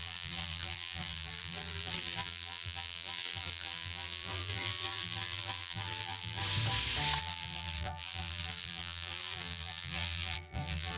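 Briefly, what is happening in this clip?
Sliced onions.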